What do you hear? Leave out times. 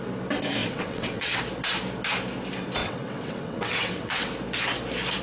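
Kitchen knife blade chopping into a cucumber held in the hand, hacking it to shred it for salad.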